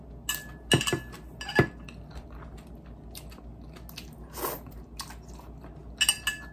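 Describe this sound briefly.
Close-up eating sounds of soba noodles being slurped and chewed, with scattered light clicks of chopsticks against a ceramic dipping bowl.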